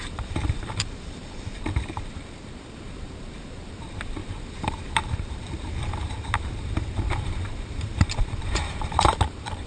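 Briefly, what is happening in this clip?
Scattered scuffs and clicks of climbing shoes and rope gear against a sandstone wall during a rappel.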